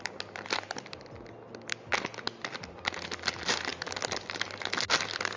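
Clear plastic packaging bag crinkling and crackling as it is handled, with many quick irregular crackles over a faint low hum.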